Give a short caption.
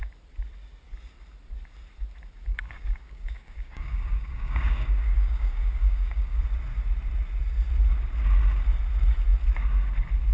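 Wind buffeting an action camera's microphone, a deep rumble with gusts.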